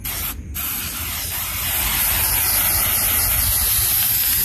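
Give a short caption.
Aerosol spray-paint can spraying.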